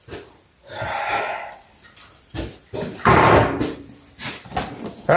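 Cardboard box and foam packing blocks being handled: faint rubbing and rustling, with one loud knock and scrape about three seconds in.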